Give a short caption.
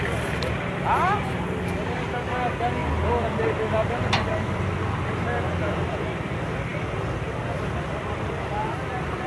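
Livestock-market background of voices and vehicle engines running.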